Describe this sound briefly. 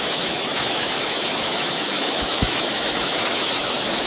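Shallow mountain stream rushing over a stony bed, a steady, even rush of water.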